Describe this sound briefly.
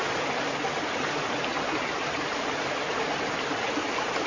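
Steady rushing water that holds an even level, with no surge-and-retreat rhythm of separate waves.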